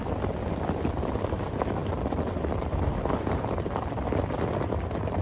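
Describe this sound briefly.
Steady heavy rain with wind: a dense patter of drops over a low rumble.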